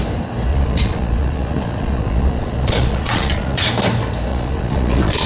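Light, scattered clicks and knocks of raw pork loin pieces being pushed and arranged by hand in a plastic air fryer basket, over a low steady hum.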